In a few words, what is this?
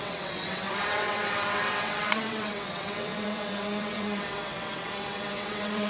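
quadcopter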